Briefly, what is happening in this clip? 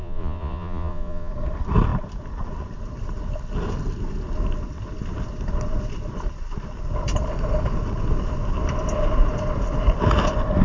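150 hp outboard motor running steadily on a small open fishing boat, with wind buffeting the microphone and water rushing along the hull.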